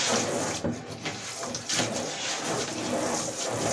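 Water from a shower hose spraying and splashing onto a plastic rabbit-cage tray in a bathtub, rinsing off the dirt. The splashing is uneven, rising and falling as the spray moves.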